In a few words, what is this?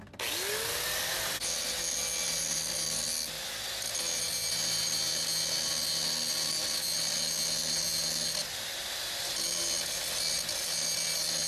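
angle grinder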